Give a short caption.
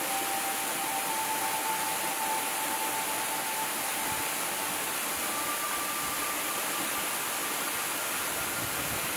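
Loud, steady rushing noise, even across the whole range and strongest in the highs, with faint long held tones drifting in and out.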